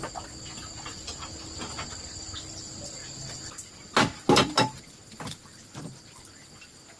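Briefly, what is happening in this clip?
Steady high drone of crickets and other insects.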